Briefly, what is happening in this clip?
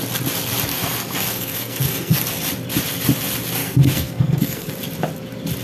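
Tomatillos and serrano chiles being handled in an enamel colander and set down one at a time: scattered soft knocks of fruit against the dish.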